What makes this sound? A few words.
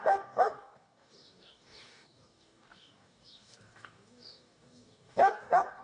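dog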